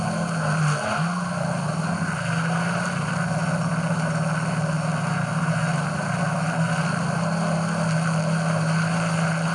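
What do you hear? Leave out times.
DJI Phantom 4 Pro quadcopter's motors and propellers humming steadily while it hovers, heard from just beneath it.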